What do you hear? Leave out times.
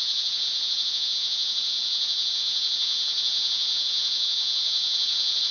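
A chorus of crickets chirring continuously, a steady high-pitched trill that never breaks or changes.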